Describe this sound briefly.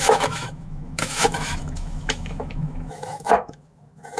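Chef's knife cutting ginger on a wooden cutting board, single strokes at an uneven pace with pauses between runs.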